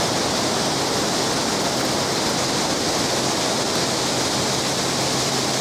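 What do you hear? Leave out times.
Steady outdoor background noise, an even hiss with no distinct events.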